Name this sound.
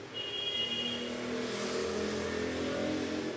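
vehicle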